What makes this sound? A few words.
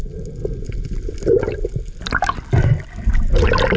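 underwater water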